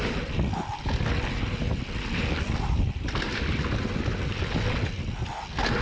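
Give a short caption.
Wind buffeting the action-camera microphone on a descending mountain bike, with tyre noise on a dirt trail and frequent knocks and rattles from the bike over bumps.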